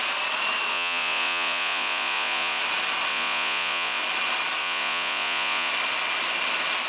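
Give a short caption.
Corded electric drill running in reverse, a small left-hand bit drilling into a broken bolt sheared off in an axle.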